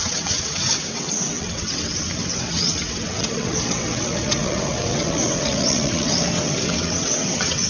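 Outdoor background with a low motor hum that comes in a few seconds in and holds steady. Short high chirps sound every second or so throughout.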